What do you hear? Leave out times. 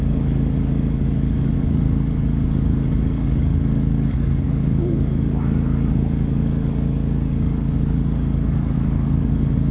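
Honda RC51's 1000cc V-twin engine running at a steady cruise, its note holding level throughout with no revving or gear changes.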